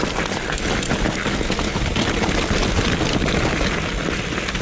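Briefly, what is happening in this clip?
Mountain bike descending a rocky singletrack: tyres rolling over loose stones and gravel, with frequent knocks and rattles from the bike over the bumps.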